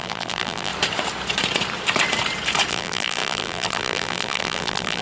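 A horse's hooves trotting through wet, puddled arena footing: a run of irregular sharp hoofbeats, loudest around the middle as the horse passes close by.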